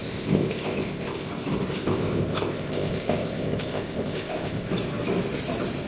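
Automatic paper plate making machine running: a steady mechanical clatter with a repeating stroke about every two-thirds of a second.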